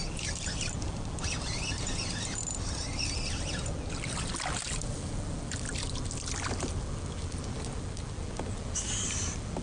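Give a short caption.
Spinning reel being cranked as a crankbait is retrieved, with a few sharp knocks against the kayak and a steady low rumble underneath.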